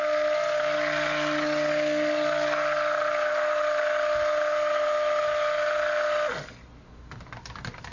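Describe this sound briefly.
Handheld stick blender running in raw soap batter, blending it to thicken.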